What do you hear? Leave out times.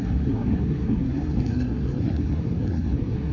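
Steady low rumble of an Airbus A321 airliner's engines and rushing air, even in level with no sudden changes.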